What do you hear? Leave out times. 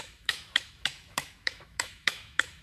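Eskrima sticks clacking together in a partner drill.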